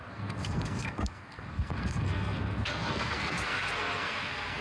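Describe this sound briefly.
Road traffic: a steady low motor-vehicle hum with a car passing.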